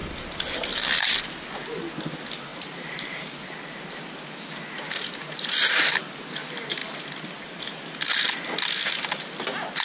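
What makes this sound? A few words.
harness clips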